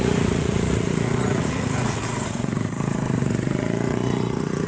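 Busy road traffic, mostly small motorbikes passing close by with their engines running, over a steady hum of engines.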